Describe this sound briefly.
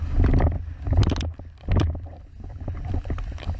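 Onboard sound of an 81-litre wave windsurf board planing fast over chop: heavy wind rumble on the microphone, water hissing and spraying, and the board slapping on the waves.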